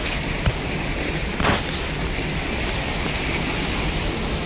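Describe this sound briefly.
Steady rushing seaside noise of surf and wind along a rocky shore.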